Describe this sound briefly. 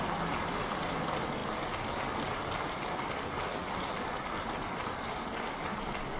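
Long, steady audience applause that slowly grows quieter.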